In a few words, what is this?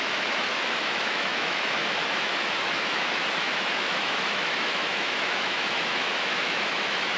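waterfall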